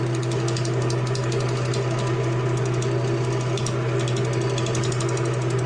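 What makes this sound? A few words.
wood lathe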